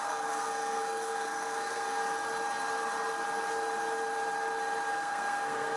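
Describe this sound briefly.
CNC turning-milling lathe machining a metal part: the spindle runs with a steady whine over the hiss of coolant spray.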